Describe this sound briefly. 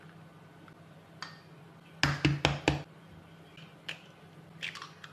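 Eggs being separated with a plastic egg separator over a ceramic bowl.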